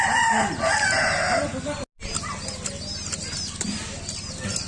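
A rooster crowing: one drawn-out crow of nearly two seconds that breaks off abruptly. Afterwards, small birds chirp faintly.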